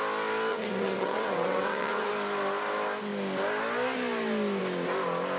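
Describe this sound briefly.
Suzuki Samurai engine under load in deep mud.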